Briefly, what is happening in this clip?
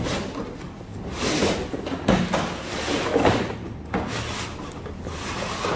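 Cardboard toy-box sleeve being slid off its inner box: cardboard scraping and rubbing against cardboard, with several knocks and thumps.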